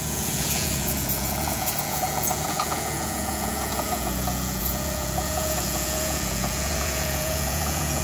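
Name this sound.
bulldozer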